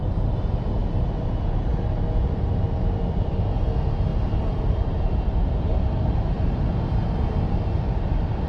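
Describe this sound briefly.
Honeybees buzzing around a swarm box, over a loud, steady low rumble of aircraft engines across the airfield.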